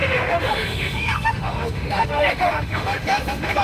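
Several people talking over one another in a heated verbal argument, with a steady low rumble of outdoor street noise underneath.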